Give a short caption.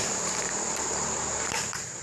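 Insects chirring steadily on one high pitch, with scattered sharp clicks and snaps throughout.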